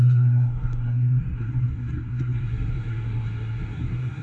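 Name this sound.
diesel engine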